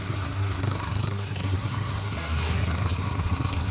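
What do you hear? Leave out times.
Outrigger boat's engine running steadily at cruising speed, a constant low drone, with the rush of water spraying off the hull.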